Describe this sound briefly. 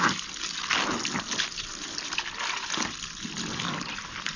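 Water running from a garden hose into a plastic basin and splashing on concrete as cloth is washed by hand in it, with irregular splashes and sloshing.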